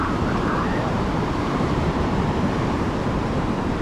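Steady rush of surf and wind buffeting the microphone, with faint distant voices in the first second.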